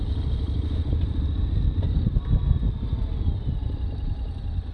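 Honda X-ADV's parallel-twin engine running at low speed as the bike rolls along a slippery trail, under a heavy, steady low rumble.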